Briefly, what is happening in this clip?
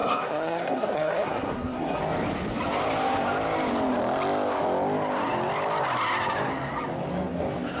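Mk3 Toyota Supra inline-six and Ford Mustang GT V8 doing donuts together, engines revving up and down over and over with tires skidding on the pavement.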